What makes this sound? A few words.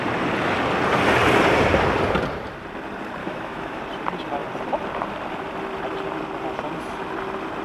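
pickup truck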